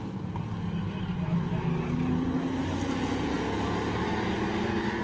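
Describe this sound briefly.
A pack of street stock race cars running around a short oval track, their engines' pitch rising and falling several times as the group comes around.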